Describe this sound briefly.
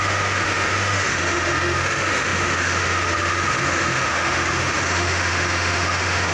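SYZG ZL930 wheel loader's diesel engine idling steadily, its low hum shifting slightly a few times.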